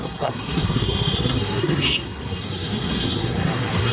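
Motorcycles running close by in busy street traffic, a dense low engine rumble, with a brief high-pitched beep about two seconds in.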